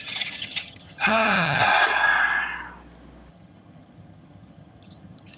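A small plastic parts bag crinkling and clicking as it is handled, then about a second and a half in a man's loud voiced sigh falling in pitch. After that it is quiet but for a few faint clicks of small parts.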